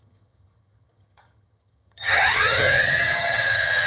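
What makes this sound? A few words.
drone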